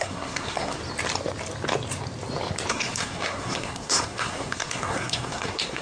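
People chewing pizza close to clip-on microphones: faint, irregular mouth clicks and smacks, several a second.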